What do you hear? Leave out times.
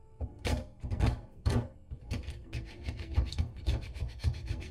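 Paper towel rubbed hard against a hard object by gloved hands, in short scrubbing strokes.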